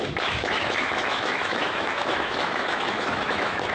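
Audience applauding, starting suddenly and keeping up steadily.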